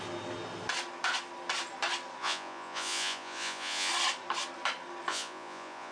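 Metal bench scraper scraping flour and dough across a floured worktop in quick repeated strokes, with one longer scrape about two and a half seconds in. A steady faint hum runs underneath.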